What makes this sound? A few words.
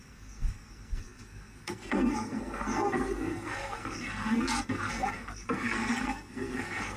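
pasta pouring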